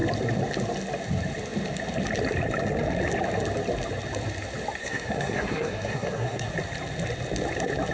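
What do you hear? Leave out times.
Scuba diver breathing through a regulator underwater.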